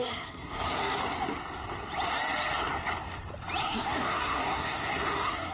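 RC truck driving fast over loose dirt: the motor whines, rising and falling in pitch as the throttle is worked, under a steady hiss of tyres spraying dirt and grit.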